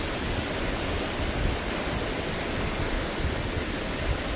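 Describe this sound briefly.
Small lake waves breaking and washing over a boulder shoreline.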